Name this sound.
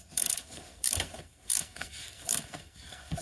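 ratchet wrench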